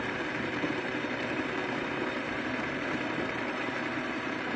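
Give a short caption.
Plastic toy gears turning, driven by a small electric motor, with a steady whirring hum that holds a few faint even tones and does not change.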